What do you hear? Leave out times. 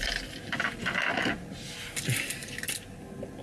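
Handling noises: a run of short clicks and crinkles from a plastic water bottle being picked up and opened, with the supplement tub and scoop handled, as dry pre-workout powder is washed down.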